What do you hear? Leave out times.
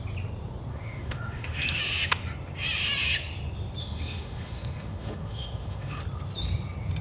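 Sacred kingfisher calling.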